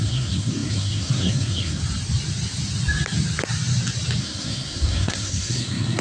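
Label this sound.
outdoor ambience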